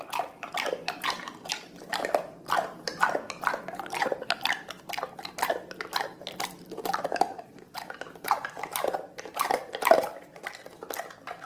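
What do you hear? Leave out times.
An American Bully dog crunching ice cubes in her mouth.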